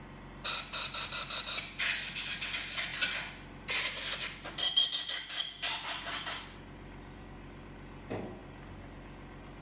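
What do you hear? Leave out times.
Compressed air hissing in several bursts from an air nozzle pushed into the oil passage of a Mercedes-Benz 722.9 7G transmission clutch drum during an air compression test. The test checks that the clutch piston applies and does not leak.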